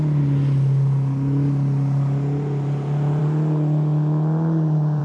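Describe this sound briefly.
Fishing reel being worked, with scattered clicks and light splashes.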